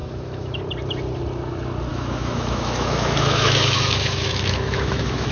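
A motor vehicle's engine running steadily as it travels, with a rush of wind that builds to a peak about three and a half seconds in.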